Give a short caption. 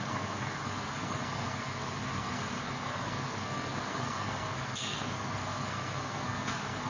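Steady drone of running plant-room machinery.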